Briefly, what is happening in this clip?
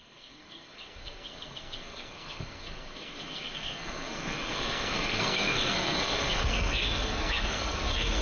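Borneo rainforest ambience fading in after a brief silence.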